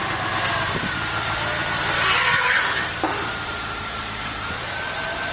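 Cadillac Northstar 4.6 L V8 running just after starting while the car is backed down off drive-on ramps. A steady thin whine rides over the engine, the sound grows louder for a moment about two seconds in, and there is a single click about three seconds in.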